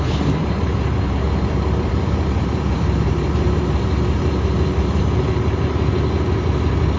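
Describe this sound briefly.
Caterpillar C13 diesel engine of a NABI 40-foot transit bus heard from the rear seats, running steadily.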